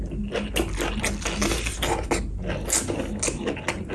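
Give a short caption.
Wet chewing, lip smacking and biting on beef bone meat and bamboo shoot in a chilli gravy, with many quick, irregular clicks and smacks.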